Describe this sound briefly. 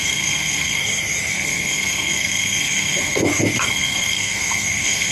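Crickets chirping steadily: one constant high trill.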